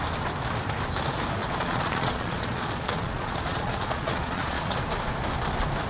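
Steady rain falling during a thunderstorm: a constant hiss dotted with many small, irregular drop ticks.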